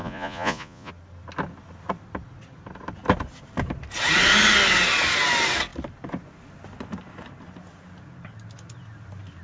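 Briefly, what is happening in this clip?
Cordless drill driving self-tapping screws through a holster mount into a console lid.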